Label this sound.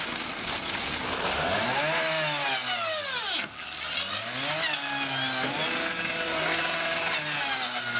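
engine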